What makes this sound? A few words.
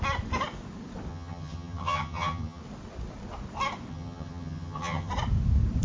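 chicken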